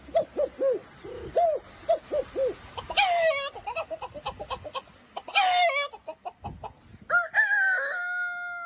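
A man imitating chickens with his voice: a quick run of clucks, then crow-like calls, the last one held long and falling away near the end.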